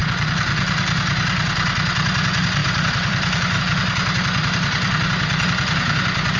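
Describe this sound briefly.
Motorcycle engine idling steadily close by.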